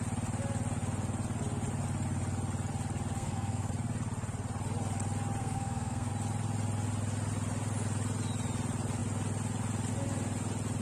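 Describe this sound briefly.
Small motor scooter engine running steadily while riding through shallow floodwater, with the water swishing against the front wheel.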